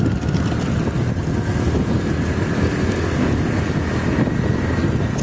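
Wind rushing and buffeting over the microphone of a moving vehicle, with a low running rumble and a faint steady whine underneath.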